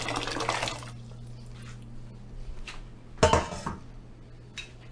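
Water and green gungo peas pouring into a cooking pot, the pour stopping about a second in. Then a few light clinks and one louder knock of kitchenware about three and a half seconds in.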